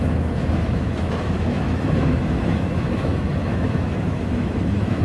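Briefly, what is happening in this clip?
Empty double-stack intermodal well cars of a freight train rolling steadily past: a continuous rumble of steel wheels on rail with irregular clickety-clack from the wheels over the rail joints.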